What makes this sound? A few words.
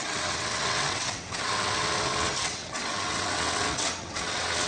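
sewing machine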